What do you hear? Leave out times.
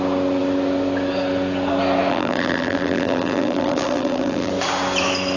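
Badminton hall sound: rackets striking shuttlecocks and shoes squeaking on the court mats in scattered sharp hits and short squeaks, over a steady hum and players' voices in the echoing hall.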